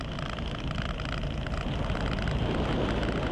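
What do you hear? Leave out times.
Wind rushing over the onboard camera microphone of a radio-controlled model aircraft in flight, surging and easing as it flies.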